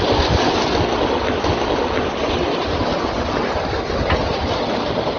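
Steady rushing of pumped water flowing through the irrigation pipe into the storage sump, with wind buffeting the microphone in an irregular low rumble.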